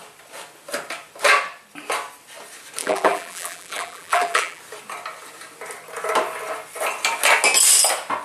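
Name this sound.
hand tools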